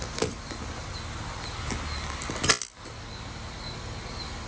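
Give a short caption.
Handling noise from a hand-held camera being moved and set in place.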